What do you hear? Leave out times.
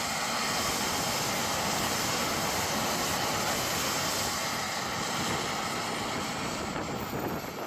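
Model jet turbine of about 26 kg thrust running at high power: a steady roar with a high whine.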